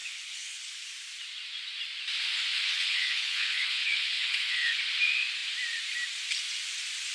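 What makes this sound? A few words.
bird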